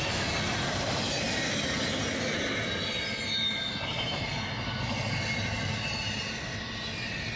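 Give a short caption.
Double-stack container well cars of a BNSF freight train rolling past close by: a steady, loud rumble of steel wheels on rail.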